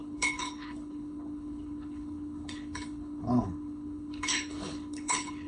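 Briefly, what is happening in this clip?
Metal spoon clinking and scraping against a glass bowl while eggs are scooped.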